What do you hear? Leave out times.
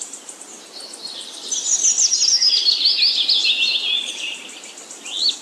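Birdsong.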